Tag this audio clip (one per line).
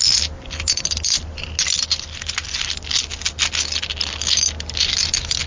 OWI
Shells